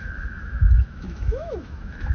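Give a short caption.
A continuous high-pitched droning chorus of calling animals, steady throughout, with gusts of wind rumbling on the microphone.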